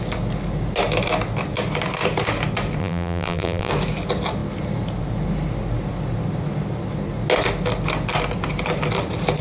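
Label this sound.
camera lens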